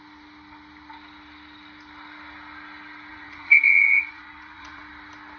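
Model steam locomotive sound decoder (Locoman sound project for a Stanier 8F) playing through the tender's small speaker: the steady hiss of a standing steam engine, with one short, loud, high-pitched whistle blast about three and a half seconds in.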